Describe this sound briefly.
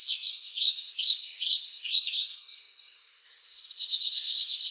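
Birdsong.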